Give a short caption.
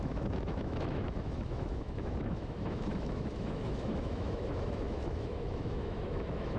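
Steady rush of wind on the microphone over the running noise of a Mumbai suburban electric local train, heard from its open doorway at speed.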